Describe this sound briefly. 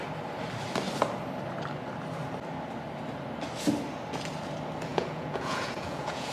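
Holographic plastic bag crinkling and rustling as it is handled and opened.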